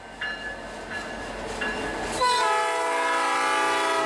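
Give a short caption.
A Norfolk Southern diesel freight locomotive, an EMD SD70M-2, sounds its multi-chime air horn in four blasts as it approaches and passes, the third blast shorter than the rest, over the rumble of its diesel engine. After it passes, the loaded flatcars roll by with a steady clickety-clack of wheels over the rail joints.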